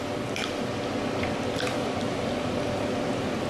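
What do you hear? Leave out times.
A person chewing and biting into a chicken wrap close to the microphone, with several sharp wet mouth smacks, over a steady background hum.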